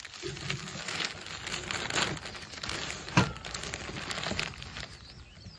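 Paper sack of magnesium oxide rustling and crinkling as it is lifted and tipped into a plastic spreader hopper, with one sharp knock about three and a half seconds in.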